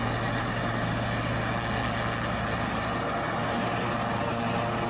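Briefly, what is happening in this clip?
Sikorsky S-76C helicopter running on the ground, its twin Turbomeca Arriel 2S2 turboshaft engines and turning rotors making a steady, loud drone with a rotor beat. It grows somewhat louder as the helicopter taxis close by.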